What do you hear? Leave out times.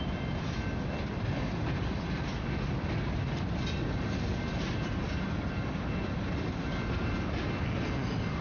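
Freight train of tank cars rolling past: a steady rumble of steel wheels on rail, with scattered clicks as the wheels cross rail joints. Faint high steady squeal from the wheels sits above the rumble.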